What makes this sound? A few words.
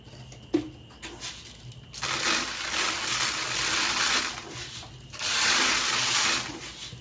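pouring grain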